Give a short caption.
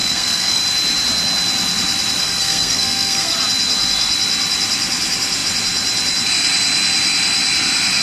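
Snack pellet extrusion machinery running steadily, with a constant high-pitched whine over a broad mechanical hum.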